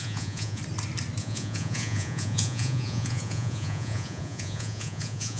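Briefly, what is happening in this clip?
Metal fork whisking beaten eggs and milk in a glass bowl, its tines clicking fast and evenly against the glass.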